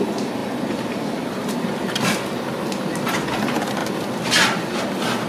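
Ragdoll kittens playing, with a few short scratching and scuffling noises, the loudest about four seconds in, over a steady low room hum.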